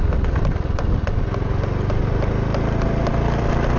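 Motor scooter's small engine running steadily while riding, with scattered sharp clicks and knocks over the low hum.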